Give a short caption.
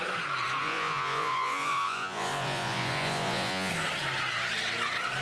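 Modified Chevrolet Chevettes spinning donuts and burnouts, their tyres squealing and scrubbing without a break. Their engines are revved up and down over and over.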